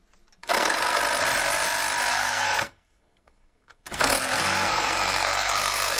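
Cordless reciprocating saw cutting through a metal bracket, in two runs of about two seconds each with a short pause between.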